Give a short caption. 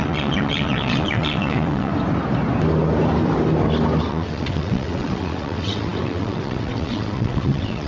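Many small birds chirping over a steady low background rumble.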